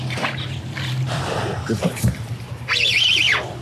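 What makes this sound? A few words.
bird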